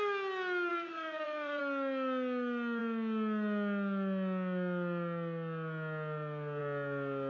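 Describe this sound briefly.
E57 electro-mechanical siren sounding the fire alarm signal, its rotor turning backwards, the wrong way round.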